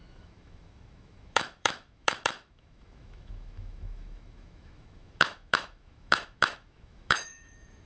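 Handgun shots: four quick shots about one and a half seconds in, a pause of about three seconds, then five more shots, the last with a brief ringing tail.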